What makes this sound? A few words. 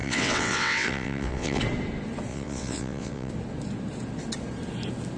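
air conditioner panel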